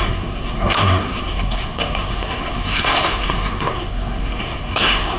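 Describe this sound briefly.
A small cardboard accessory box being handled and opened by hand: light clicks and paper rustles.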